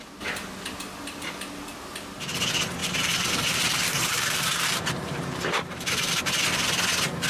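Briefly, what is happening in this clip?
Hand work on a motorcycle clutch lever and master cylinder at the handlebar.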